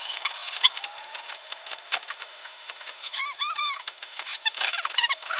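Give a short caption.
Clicks, knocks and short squeaks of a plastic radiator fan shroud and radiator being worked into place by hand.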